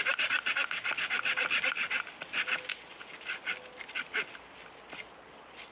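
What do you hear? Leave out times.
Hand saw cutting through the trunk of a small dead fir in quick back-and-forth strokes, in several bouts with short pauses between them.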